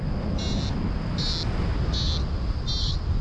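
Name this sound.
variometer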